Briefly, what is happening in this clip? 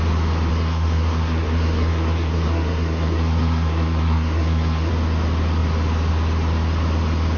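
Cessna 152's four-cylinder Lycoming O-235 engine and propeller running steadily in flight: a constant, loud low drone with an even rushing noise over it, heard from inside the cabin.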